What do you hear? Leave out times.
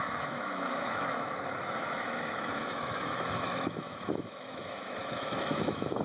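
Homemade mobility scooter's 98cc two-stroke lawnmower engine running as it is ridden along, growing louder as it approaches. Its note rises and falls with the throttle.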